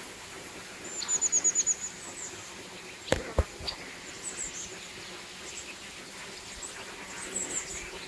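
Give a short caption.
Bees buzzing faintly and steadily among flowers, with small birds chirping.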